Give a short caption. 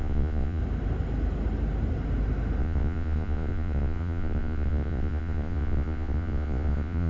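Steady low rumble of an idling vehicle engine, held at a constant level.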